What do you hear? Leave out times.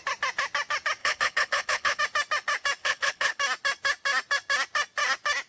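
Junglefowl hen's call, made in heat to summon a cock: a long opening call.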